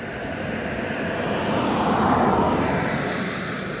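A vehicle passing by: a rushing noise that swells to a peak about two seconds in, then fades.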